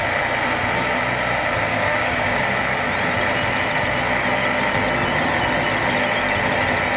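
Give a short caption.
Washing machine drain pump running with a steady hum but failing to empty the drum: the sump and pump are clogged with silt-like tea sediment from boil-washing tea bags.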